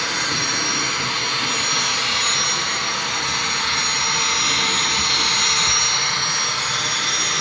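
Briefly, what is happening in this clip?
Steady jet-like rushing whine of a model gas turbine locomotive's sound system, the high whine wavering slowly up and down.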